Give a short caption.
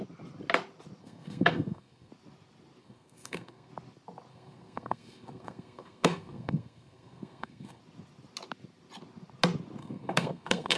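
Wood and tools being handled at a workbench: a string of irregular knocks and clatters.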